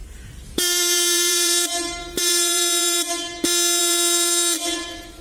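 Electric disc-type motorcycle horn, powered from a battery, sounding three blasts of about a second each with a steady buzzy tone. A plastic cap tightened onto its front alters its tone.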